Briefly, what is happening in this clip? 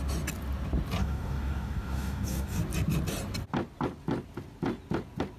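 A cleaver cutting pork fat on a wooden chopping board with faint scraping strokes.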